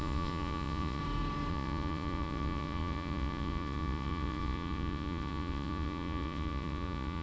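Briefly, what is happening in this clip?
Steady drone of heavy farm machinery: the Fendt 939 tractor's engine close by and a Claas Jaguar 980 forage harvester chopping maize alongside.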